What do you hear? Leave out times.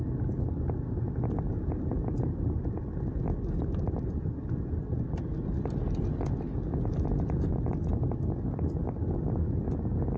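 Car cabin noise while driving on a wet road: a steady low rumble of engine and tyres.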